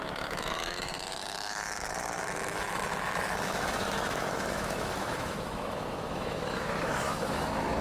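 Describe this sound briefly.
A procession of small two-stroke mopeds riding past one after another, their engines buzzing in overlapping tones that rise and fall in pitch as each goes by.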